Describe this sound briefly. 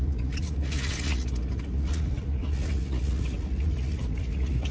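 A man biting into and chewing a large carne asada burrito, with crinkling of its paper wrapper and napkin, in short bursts over a steady low hum inside a car.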